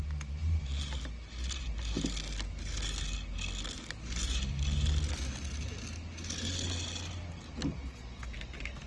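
A toy monster truck's plastic wheels, coated in wet paint, rolling and scraping across paper on a table as it is pushed by hand, with a low rumble under the scratching for about seven seconds. Then lighter clicks and taps as the toy is handled.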